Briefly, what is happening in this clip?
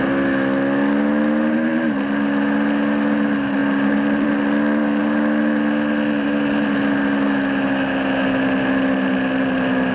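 2022 Aprilia Tuono V4 Factory's 1077 cc V4 engine with an Akrapovic slip-on exhaust, running hard at high revs.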